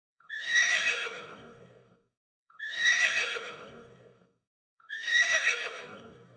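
Horse whinnying three times, each a high, quavering whinny that trails off over about a second and a half. The three calls are exactly alike, a single whinny repeated.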